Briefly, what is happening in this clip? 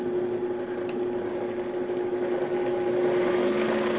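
Vitamix blender running on a thick avocado-and-cocoa pudding mix.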